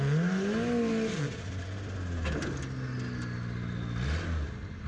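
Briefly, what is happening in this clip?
Formula offroad buggy's engine, heard from on board, revving up and down in quick repeated throttle bursts as it climbs a dirt hill.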